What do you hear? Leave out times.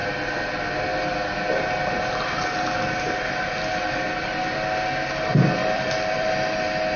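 Slow juicer's motor running with a steady hum while it presses soaked almonds with water. A few short knocks sound over it, from the spout and containers being handled.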